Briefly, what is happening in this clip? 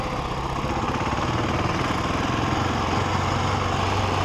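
BMW G650X Challenge's single-cylinder engine running steadily under the rider as the motorcycle rolls slowly through snow.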